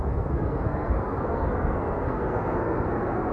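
Jet aircraft engines running, a steady, loud rushing noise with a deep rumble underneath.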